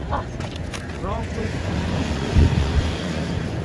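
Wind rumbling on the microphone over a steady hiss of wind and surf.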